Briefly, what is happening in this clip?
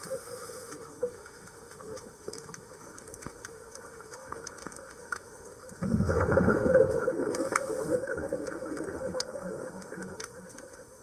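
A scuba diver breathing through a regulator underwater.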